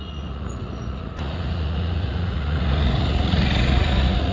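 Riding noise from a motor scooter under way: wind buffeting on the microphone mixed with low engine and road noise, louder from about one and a half seconds in.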